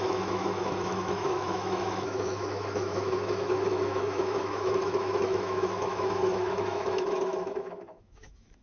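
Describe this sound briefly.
Drill press running, its bit drilling into a brass and copper kettle at the lid-hinge tab, with a steady motor hum.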